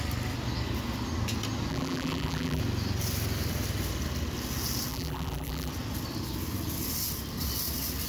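Steady low engine rumble, with plastic bags crinkling as they are handled, around the middle and again near the end.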